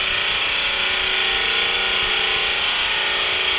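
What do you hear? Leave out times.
SMTmax SL-310 oil-free dental air compressor running steadily: an even motor whir with a strong hiss.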